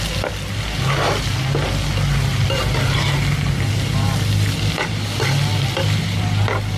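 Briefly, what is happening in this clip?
Shrimp stir-frying and sizzling in a nonstick frying pan as a metal spatula stirs and scrapes them.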